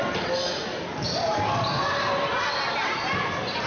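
A basketball being dribbled on a hardwood gym floor, with voices calling out and the echo of a large gym.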